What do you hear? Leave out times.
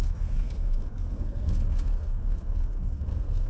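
Range Rover L405 driving slowly, heard from inside the cabin as a steady low engine and road rumble with a few faint clicks. The engine is in restricted-performance limp mode, the engine management light on for a MAP sensor low-input fault.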